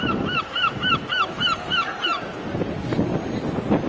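A bird calling in a rapid run of short rising-and-falling notes, about five a second, that stops a little over two seconds in.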